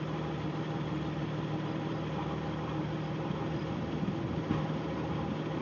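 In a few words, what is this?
vehicle engine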